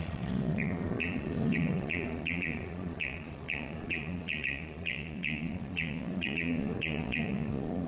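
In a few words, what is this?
bird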